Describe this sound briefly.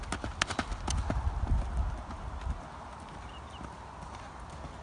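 Hoofbeats of a quarter horse loping under a rider on dirt and grass.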